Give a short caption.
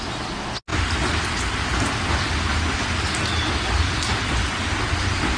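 Night ambience: scattered high chirps of night animals over a steady hiss.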